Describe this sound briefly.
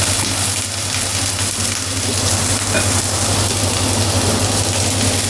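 Sliced onions sizzling as they fry in a non-stick frying pan, with a steady hiss and frequent scrapes and taps of a wooden spatula stirring them against the pan.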